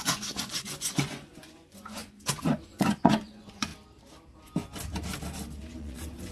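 Kitchen knife scraping and cutting along a tilapia on a wet wooden board. A run of short, quick scraping strokes, thinning out after about three and a half seconds.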